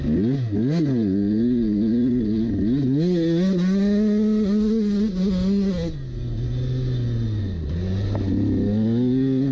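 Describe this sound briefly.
Husqvarna motocross bike's engine, loud and close, revving up and falling back over and over as the rider accelerates, shifts and backs off around the track.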